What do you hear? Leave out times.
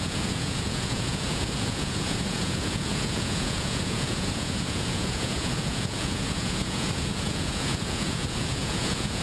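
Steady rush of airflow over a camera mounted on a glider's wing in flight: wind noise buffeting the microphone, heaviest in the low range.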